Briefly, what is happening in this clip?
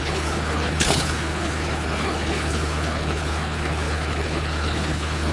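Skogsjan forestry harvester's diesel engine running steadily at constant speed.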